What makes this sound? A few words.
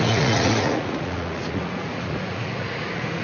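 tempeh chips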